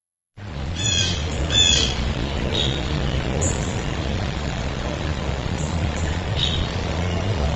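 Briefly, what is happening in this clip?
Shallow rocky creek trickling steadily.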